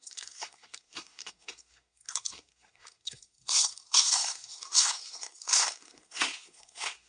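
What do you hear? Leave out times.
Crunching and chewing of crispy fried chicken, heard close up.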